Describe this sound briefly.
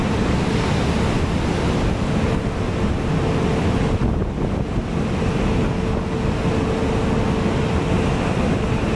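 Storm wind buffeting the microphone over rough North Sea waves.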